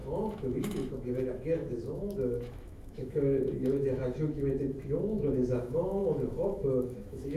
Centre, Ottignies-Louvain-la-Neuve, Belgique - A course of medias
In the very big Jacques Moelaert auditoire, a course about medias.